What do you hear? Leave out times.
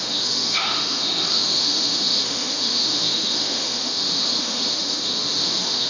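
TIG welding arc from a Withus MP-200S multi-process welder in argon mode, a steady hiss with a strong high buzz.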